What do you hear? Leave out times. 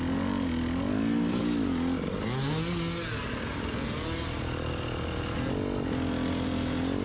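Husqvarna TE 300 two-stroke enduro motorcycle being ridden, its engine revving up and down over and over as the throttle is opened and closed.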